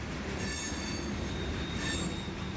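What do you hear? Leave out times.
Freight train of covered hopper cars rolling past.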